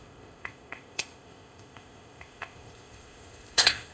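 A few faint clinks, then several sharp knocks near the end as a wooden spoon strikes a frying pan.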